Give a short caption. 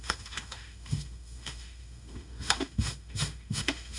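Tarot cards being handled on a cloth-covered table.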